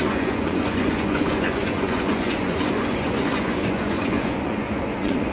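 Milk squirting into a steel pail in rhythmic spurts as a cow is milked by hand, about two squirts a second, over a steady low rushing noise.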